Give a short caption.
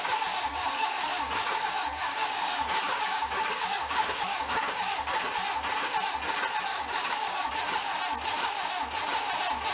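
Air-cooled VW Beetle flat-four engine running steadily, its exhaust coming straight out of open J-tubes with no muffler.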